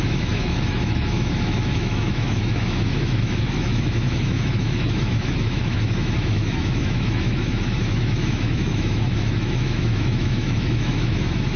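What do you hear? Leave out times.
Loud, steady cabin roar of a jet airliner climbing after takeoff, heard from a window seat over the wing: engine noise and rushing air, mostly a deep rumble.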